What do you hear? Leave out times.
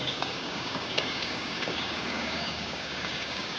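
Outdoor ambience with birds chirping several times over a steady hiss, and a few light footfalls as people step down from a bus.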